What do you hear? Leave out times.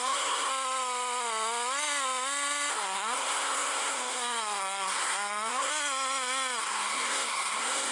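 Two-stroke chainsaw cutting into a large tree trunk under load, its engine pitch repeatedly dipping as the chain bites and recovering.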